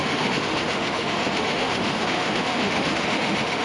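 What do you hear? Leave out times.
Tex-inter radial wire braiding machine running at speed, a steady rushing, rubbing mechanical noise from its many wire carriers turning around the hose core.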